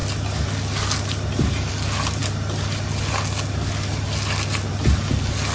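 Gloved hand kneading cooked rice into minced meat in a stainless steel bowl: soft, wet squishing of the mixture with a few faint taps, over a steady low hum.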